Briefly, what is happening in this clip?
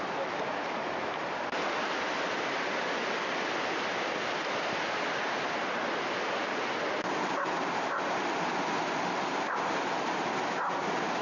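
Fast river rapids rushing over rocks, a steady white-water noise that grows louder in steps.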